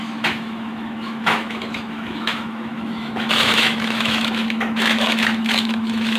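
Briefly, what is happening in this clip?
Scattered clicks, knocks and rustling from handling parts while setting up a TV, over a steady low hum.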